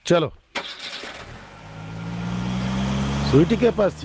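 Car engine starting with a click about three-quarters of a second in, then running and slowly rising in pitch and loudness as the car moves off.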